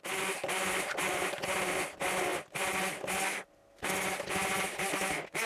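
Hand-held immersion blender running in short on-off bursts, its motor humming as the blades churn a thick sauce of fried bread, almonds, garlic and broth in a plastic measuring jug. It stops briefly about three and a half seconds in.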